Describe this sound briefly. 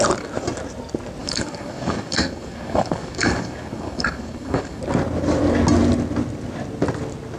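Close-miked chewing and wet mouth sounds of a person eating rice and egg curry by hand: many short, sharp clicks and smacks.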